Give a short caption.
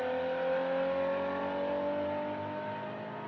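Porsche 917K's air-cooled flat-twelve racing engine accelerating hard.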